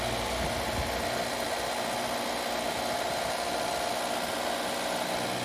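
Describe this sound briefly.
A 1989 Mazda 323's four-cylinder engine idling steadily on its first run with a freshly fitted timing belt, the timing covers still off.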